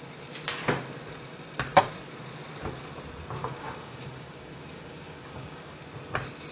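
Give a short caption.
An iPad being handled and turned on a tabletop: a few short knocks and clicks as its case meets the surface and fingers touch it.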